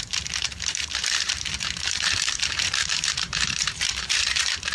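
Rapid, irregular plastic clicking and clacking of GAN Air UM 3x3 speedcubes being turned fast in the hands, many layer turns a second.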